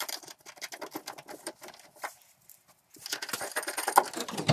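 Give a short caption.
Small metal hardware being handled: light clicks and rattles as a bolt and conical washer are fitted by hand to a hitch bracket on a steel truck frame rail.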